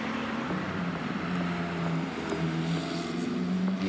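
A Ferrari F430's V8 engine running as the car drives along the street, its note shifting slightly in pitch.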